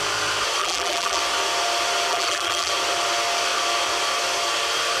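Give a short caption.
Countertop blender running, blending raspberries, yogurt, almonds, oats and coconut milk into a smoothie.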